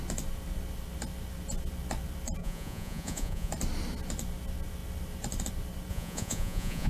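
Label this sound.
computer mouse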